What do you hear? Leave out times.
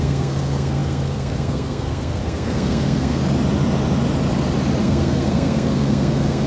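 Helicopter in flight: a steady drone of engine and rotors with a constant low hum.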